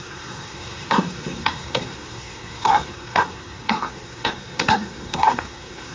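Metal spoon stirring chunks of pineapple and tomato in a non-stick frying pan. It knocks and scrapes against the pan about ten times at irregular intervals from about a second in, over a low sizzle of frying.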